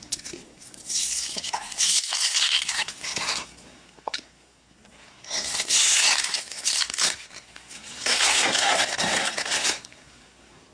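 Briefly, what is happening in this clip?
Close-miked crinkling and tearing of paper sleeves being pulled off wafer ice cream cones, in several bursts, with small crackles and clicks from handling in between.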